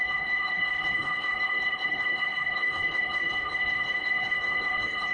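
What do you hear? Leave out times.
Level crossing warning bell ringing as a steady, rapidly pulsing tone.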